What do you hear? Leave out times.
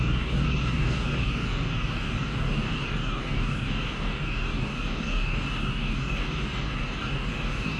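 Single-engine piston airplane's engine and propeller droning steadily, heard from inside the cockpit.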